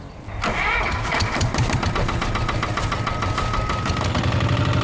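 A small farm tractor's engine comes in abruptly about half a second in and runs with a fast, even chugging. It grows louder near the end as the tractor pulls a loaded firewood trailer.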